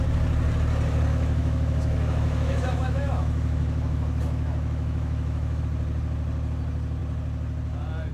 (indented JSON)
{
  "title": "Trelissick Landing for King Harry Ferry, UK - King Harry ferry arriving at Trelissick",
  "date": "2013-03-05 16:00:00",
  "description": "Recorded on Falmouth University Field Trip with students from Stage 2 'Phonographies' module:\nSoundfield SPS200 recorded to Tascam DR-680, stereo decode",
  "latitude": "50.22",
  "longitude": "-5.03",
  "altitude": "22",
  "timezone": "Europe/London"
}